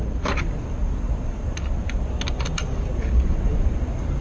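A few light, sharp plastic clicks and taps as a KMC wall sensor and its Cat 6 cable are handled and fitted together: one about half a second in, then a quick cluster past the middle, the sharpest near the end of it.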